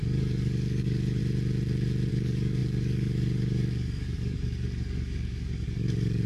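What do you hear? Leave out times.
Triumph Speed Twin's parallel-twin engine running under way, heard from on the bike.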